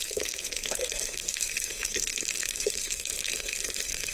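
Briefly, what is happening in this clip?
Water heard through an underwater camera over a coral reef.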